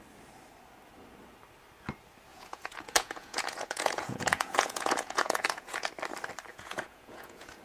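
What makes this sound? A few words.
plastic bag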